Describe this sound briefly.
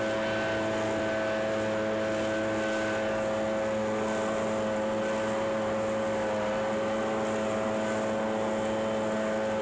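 Gas backpack leaf blower running steadily: a steady engine note under the rush of air from the blower tube as it blows dry leaves.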